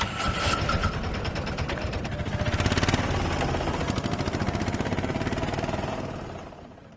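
Motorcycle engine running with a fast, even exhaust pulse. It swells louder about two and a half seconds in, then fades out near the end.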